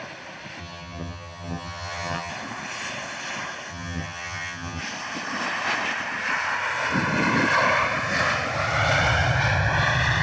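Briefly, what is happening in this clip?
Boeing 737-800's CFM56-7B turbofan engines on landing, the jet noise growing louder as the aircraft comes in and touches down on a wet runway.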